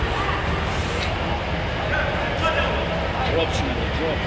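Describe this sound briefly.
Players and sideline spectators shouting and calling out during a youth soccer game, many short calls at a distance, over a steady low hum; a few sharp knocks, as of a ball being kicked, cut through.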